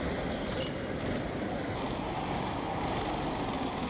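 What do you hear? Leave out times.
Indoor rental go-kart engine heard from the onboard camera, its pitch rising and falling through the corners. Short high tyre squeals come several times.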